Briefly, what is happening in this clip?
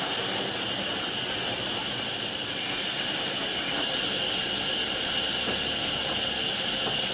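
Sawmill band saw running through wood: a steady high hiss, with a few sharp knocks as the planks are handled.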